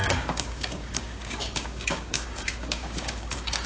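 Playing cards being dealt one at a time onto a cardboard box lid: a quick, irregular run of light card snaps and taps, several a second.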